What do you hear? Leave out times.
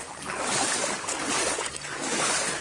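Wind rushing over the microphone, with water splashing as startled carp bolt through the shallows.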